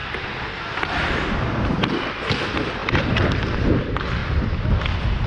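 Ice skates scraping and carving on rink ice under wind rumble on a helmet-mounted camera microphone, with a few sharp clacks scattered through.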